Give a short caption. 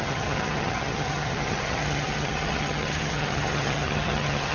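Gulfstream G650ER's Rolls-Royce BR725 turbofan engines running at taxi power: a steady jet whine and hiss with several steady high tones.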